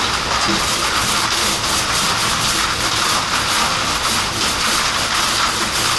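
Small paint roller loaded with primer rolling up and down a bookcase panel, a steady wet hiss.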